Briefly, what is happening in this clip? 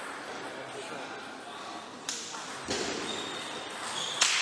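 Murmur of voices echoing in a large sports hall, with a few sharp knocks of table tennis balls on bats and tables.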